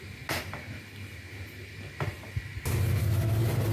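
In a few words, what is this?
sponge scrubbing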